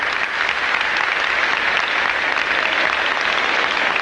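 Audience applauding: many people clapping steadily, a dense patter of claps throughout.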